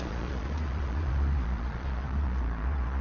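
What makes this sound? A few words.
rumble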